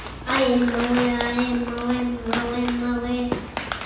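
A young child's voice holding one long, steady sung note for about three seconds, with a few light taps during it.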